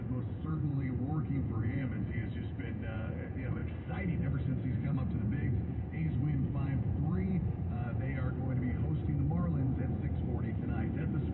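Talk radio speech playing through the car's speakers, heard inside the cabin over steady road noise.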